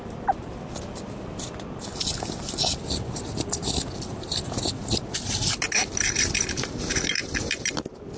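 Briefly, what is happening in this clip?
Camp-cooking handling sounds: a utensil scraping and clicking in a pan over a wood fire, with scattered small knocks and rustles.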